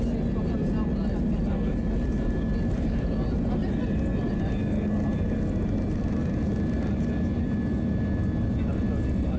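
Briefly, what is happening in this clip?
Airliner's engines at takeoff power heard from inside the passenger cabin: a loud, steady rumble with a steady high-pitched whine above it, running on through the takeoff roll and the climb-out.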